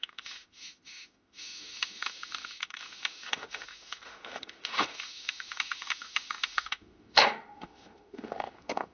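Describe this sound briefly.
Small clinks and handling of tools and parts.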